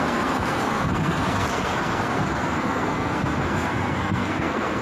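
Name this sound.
wind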